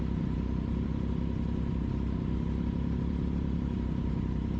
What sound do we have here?
Sound effects > Other mechanisms, engines, machines
clip prätkä (1)
Motorcycle, Supersport